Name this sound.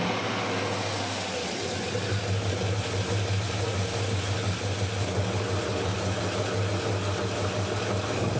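car engine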